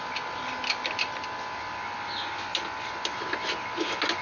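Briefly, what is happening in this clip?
Scattered light clicks and taps from hand work on a Briggs & Stratton engine's throttle and choke linkage, a few at a time with short gaps between.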